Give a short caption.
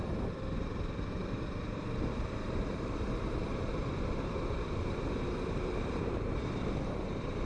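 Kawasaki Versys 650's parallel-twin engine running at a steady cruise, mixed with wind and road noise.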